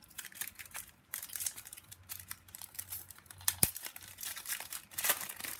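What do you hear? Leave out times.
Wrapper of a baseball card pack crinkling and tearing as it is opened by hand.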